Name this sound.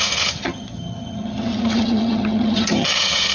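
welder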